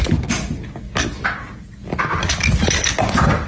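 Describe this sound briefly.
Plastic toy tools clicking and clattering irregularly as a capuchin monkey handles them and rummages through a plastic toy toolbox.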